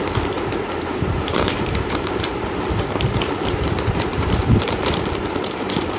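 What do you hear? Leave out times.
Clear plastic curtain packaging crinkling and rustling as hands shift and press the packs, in irregular crackles and taps, over a steady background hum.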